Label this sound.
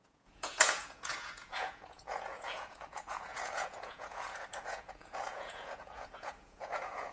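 plastic gears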